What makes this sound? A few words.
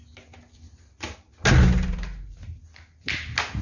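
door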